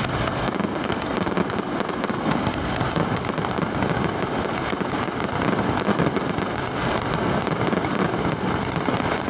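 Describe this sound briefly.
Fireworks finale: a nonstop barrage of shells launching and bursting.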